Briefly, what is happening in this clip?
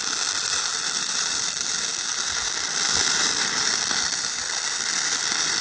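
Wire-feed welding arc on the steel container roof.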